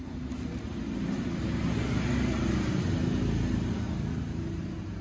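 A motor vehicle's engine running on a nearby street, growing louder toward the middle and fading again, like traffic passing.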